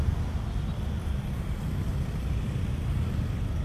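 Steady low rumble of road traffic from passing cars, with an even hiss over it.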